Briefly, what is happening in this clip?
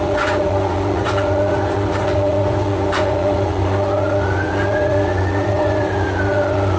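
Front-loading washing machine turning its drum with a puffer jacket inside.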